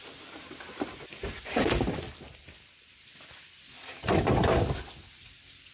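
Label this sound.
bamboo poles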